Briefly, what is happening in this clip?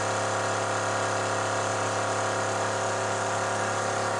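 An electric drive motor spinning a car alternator on a bench rig, running with a steady electric whine over a low hum.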